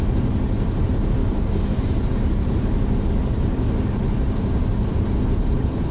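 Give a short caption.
Interior sound of a NABI 40-SFW transit bus heard from the rear seats: its Caterpillar C13 inline-six diesel engine runs steadily under a low hum.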